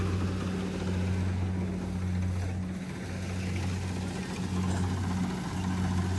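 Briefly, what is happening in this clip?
An engine running steadily with a low drone.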